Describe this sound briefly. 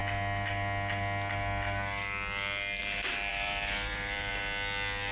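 Electric hair clipper running with a steady buzz as it is worked over short hair to blend a cut line.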